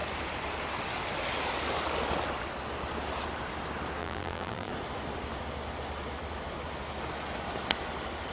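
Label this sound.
ocean waves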